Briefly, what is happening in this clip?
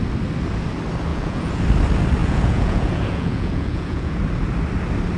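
KTM RC8 V-twin sportbike engine running under way at road speed, with wind rushing over the microphone.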